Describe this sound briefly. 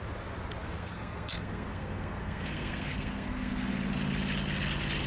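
Road traffic.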